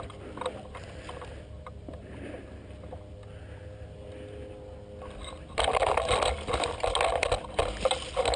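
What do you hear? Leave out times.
Rustling and scraping of a person crawling over dry leaves, twigs and sandy dirt close to the microphone, in two long irregular stretches.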